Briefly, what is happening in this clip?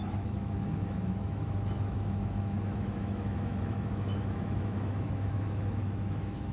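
Sugar mill cane-handling machinery running with a loud, steady low hum.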